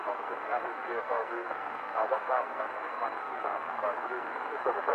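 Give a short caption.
Aircraft VHF com radio transmissions heard through the intercom: two long stretches of thin, narrow-band radio voice, each switching on and cutting off abruptly, with a short blip between them and near silence in the gaps.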